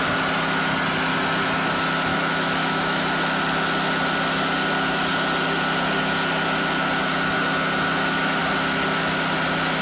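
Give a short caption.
Timberking 1600 portable band sawmill's engine running steadily and loud.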